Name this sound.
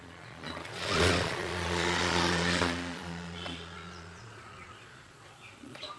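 sewing machine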